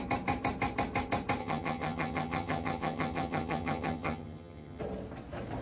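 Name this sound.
hydraulic breaker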